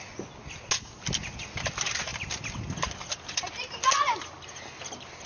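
A few sharp clicks, the two loudest about three seconds apart, with a brief voice just after the second.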